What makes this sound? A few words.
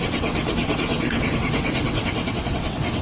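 colored pencil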